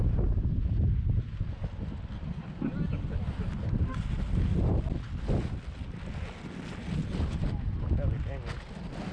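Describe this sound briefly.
Wind buffeting a handheld camera's microphone outdoors: an uneven, gusty low rumble, with faint voices in the background.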